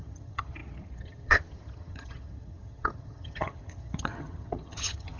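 Close-miked mouth sounds as a shot of soju is drunk: sharp wet clicks and swallows about a second apart, the loudest about a second in, with a short breathy hiss near the end.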